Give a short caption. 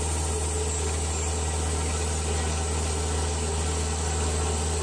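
Portable bandsaw sawmill running steadily, its band blade cutting a board off a cedar cant.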